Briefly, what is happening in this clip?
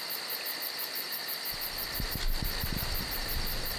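Insect chorus in tropical forest: several steady high trills with a rapid pulsing very high note over them.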